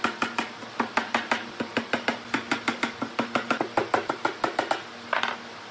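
Claw hammer tapping small nails into a wooden beam: a rapid run of light, sharp blows, about five or six a second, that stops about five seconds in, followed by a brief clatter.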